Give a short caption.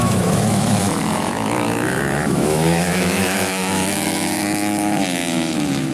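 Several motocross dirt bikes racing, their engines revving with the pitch repeatedly rising and falling as the bikes pass.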